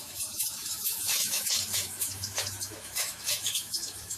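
Green chillies sizzling and crackling in hot ghee and oil in a metal pan, with quick irregular pops over a steady hiss.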